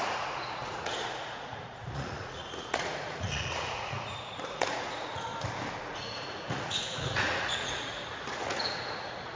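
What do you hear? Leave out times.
Squash rally: the ball is struck by rackets and hits the court walls in a run of sharp knocks, mixed with short high shoe squeaks on the wooden floor.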